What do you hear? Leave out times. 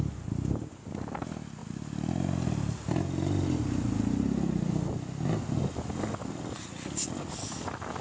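An enduro motorcycle's engine revving up and down under load as the bike rides through a shallow river and up a gravel bank, its pitch rising and falling with several brief dips.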